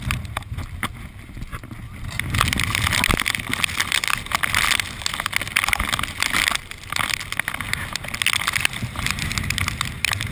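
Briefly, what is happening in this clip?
Small open boat under outboard power moving through storm flood water: a steady low rumble of motor, water and wind.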